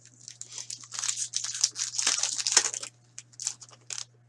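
A foil hockey card pack being torn open and its wrapper crinkled: a dense crackling for about two seconds, then a few short crinkles near the end.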